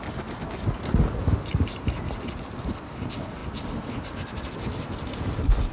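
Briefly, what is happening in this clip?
Stiff bristle brush scrubbing acrylic paint onto a board on an easel, with faint scratchy strokes and a few dull knocks.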